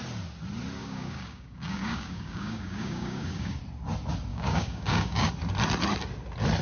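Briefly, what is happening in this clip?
Rock bouncer buggy's engine revving hard under load on a steep dirt hill climb, its pitch surging up and falling back again and again.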